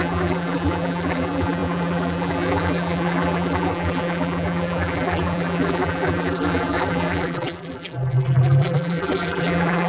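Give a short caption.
Deutz-Fahr Agrotron M650 tractor's six-cylinder diesel engine running steadily, heard from inside the cab.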